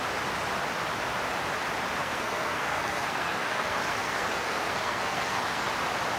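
Steady rushing of a mountain creek's water, an even hiss with no breaks or separate sounds.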